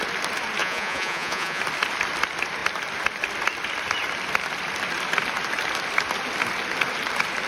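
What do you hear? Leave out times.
Audience applauding: dense, steady clapping of many hands.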